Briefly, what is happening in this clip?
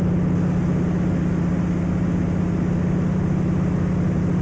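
Float plane's engine and propeller running steadily in flight, heard from inside the cabin as a loud, even drone with a strong low hum.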